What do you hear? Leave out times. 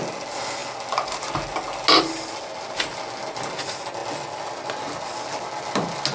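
Clicks, taps and scrapes of a chrome wall-mounted mixer tap and its metal fittings being handled and fitted.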